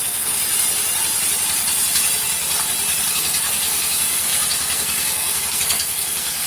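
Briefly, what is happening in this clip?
Portable sawmill running steadily, its engine going while the blade cuts through a log pushed through by hand.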